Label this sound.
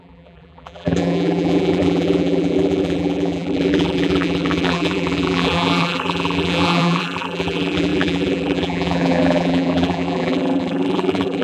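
chainsaw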